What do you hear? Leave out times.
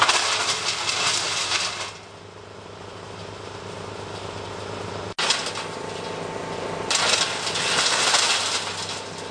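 Truck-mounted wood chipper running, its engine droning steadily, with several loud grinding surges as branches go through the chipper.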